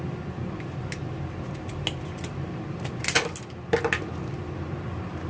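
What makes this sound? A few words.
kitchen shears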